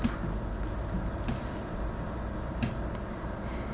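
A few faint computer mouse clicks, spaced irregularly over near-silent room tone.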